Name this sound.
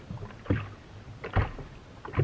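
water lapping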